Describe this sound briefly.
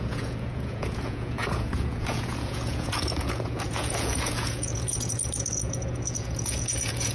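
A litter of Maine Coon kittens playing: scattered light scuffles, patters and small clicks of paws and claws on a blanket and playpen floor as they wrestle and scamper, over a steady low hum.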